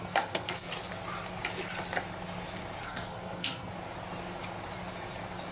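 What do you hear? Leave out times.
A metal spoon stirring chunks of chicken in a thick spice marinade in a plastic bowl: irregular clicks and scrapes of the spoon against the bowl, over a steady low hum.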